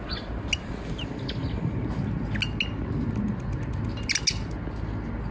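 Short, sharp chirps from small birds, a rosy-faced lovebird and a wild laughingthrush: a few scattered single chirps, with the loudest, a quick double, about four and a half seconds in.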